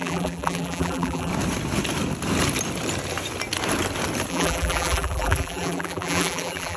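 Lump charcoal being poured out of a paper sack into a barbecue pit: the lumps clatter and tumble onto the pile while the paper sack rustles, with a louder rush of charcoal near the end.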